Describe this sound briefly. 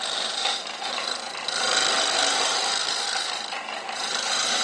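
Hand scraper cutting the face of a wooden flywheel mould spinning on a lathe, a continuous loud rasping scrape over the running machine, as the mould is faced down to depth. The cutting noise breaks off briefly a few times as the tool eases off the wood.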